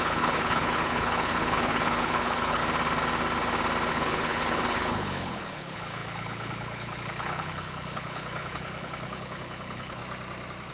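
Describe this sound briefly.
Tractor engine running.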